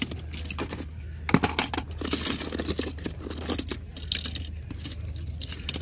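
Die-cast toy cars clattering and clinking against each other and the plastic tub as a hand rummages through the pile, with a sharp clack a little under one and a half seconds in.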